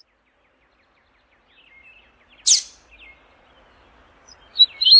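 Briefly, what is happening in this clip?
Double-collared seedeater (coleiro) singing.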